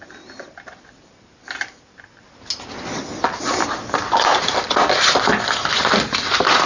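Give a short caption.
Steel strings of an electric guitar being handled and wound onto the headstock tuners during restringing: a busy run of rattling, scraping and clicking.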